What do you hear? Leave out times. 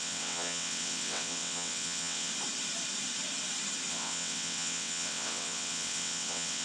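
BR Standard Class 4MT 2-6-0 steam locomotive 76079 standing with steam hissing steadily and loudly.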